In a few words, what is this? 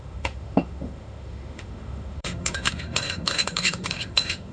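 spoon and bowl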